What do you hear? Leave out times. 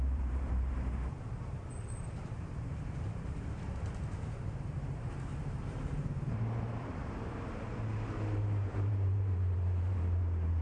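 Steady motor-vehicle traffic noise, with low engine hums that swell and fade as vehicles pass.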